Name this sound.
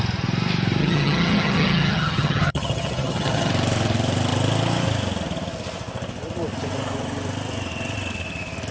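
motorcycle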